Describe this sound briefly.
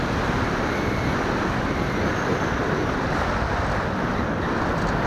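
Wind rushing over the onboard camera of an FPV model aircraft in flight, with the thin whine of its motor and propeller drifting up and down in pitch.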